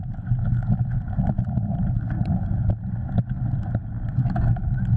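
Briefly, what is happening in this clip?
Mountain bike ridden fast over a muddy, rough forest trail: a steady rumble of tyres and wind on the camera's microphone, with many quick rattles and knocks from the bike over roots and bumps.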